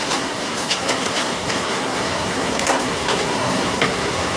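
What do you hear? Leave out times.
Steady rain falling, with large drops landing nearby in sharp, irregular taps.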